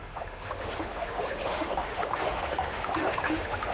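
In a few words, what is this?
stream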